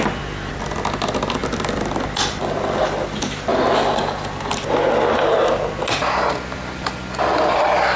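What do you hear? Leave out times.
Small magnetic balls clicking sharply as they snap together, one click at a time at irregular intervals.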